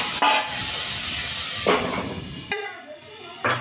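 Vegetables sizzling loudly in hot oil in a metal wok, with a couple of sharp clanks from its lid. About three-quarters of the way through the sizzling cuts off suddenly, leaving a quieter stretch with one more clink.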